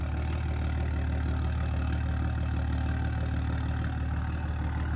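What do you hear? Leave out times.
2004 Dodge Ram's 5.9-litre Cummins inline-six turbo diesel idling steadily just after being started, as the pickup rolls slowly backward.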